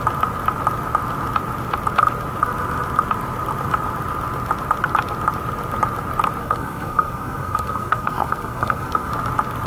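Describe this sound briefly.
Maltese puppy gnawing and mouthing at the rim of a plastic tray.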